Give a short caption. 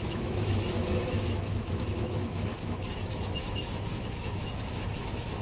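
1975 Chevrolet C10's factory 350 small-block V8 running at idle.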